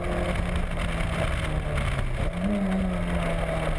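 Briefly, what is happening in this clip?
Toyota MR2's four-cylinder engine driven hard through an autocross course, its note climbing and dropping in pitch again and again as the throttle is worked around the cones.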